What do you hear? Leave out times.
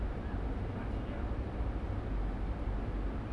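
Steady low rumble and running noise of the Penang Hill funicular railway car, heard from the driver's cab.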